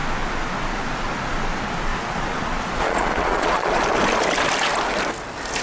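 A steady hiss, then about three seconds in river water splashing and gurgling as a water bag is dipped and filled in the shallows. It stops abruptly after about two seconds.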